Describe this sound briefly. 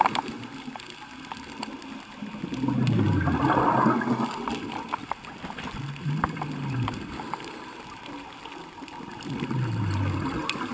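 Scuba diver breathing through a regulator underwater, recorded from the camera's underwater housing.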